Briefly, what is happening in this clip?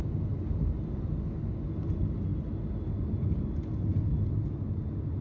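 Car driving on a paved road, heard from inside the cabin: a steady low rumble of engine and tyres.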